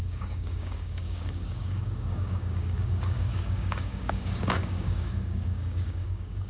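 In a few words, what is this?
car engine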